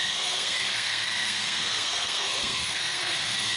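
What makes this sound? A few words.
vacuum cleaner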